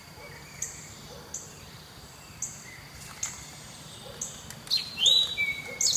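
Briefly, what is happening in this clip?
Wild songbirds singing faintly.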